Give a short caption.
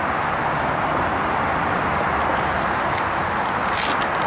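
Steady outdoor hiss with a few faint bird chirps, and light clicks from the wooden mold flask being handled as its halves are separated.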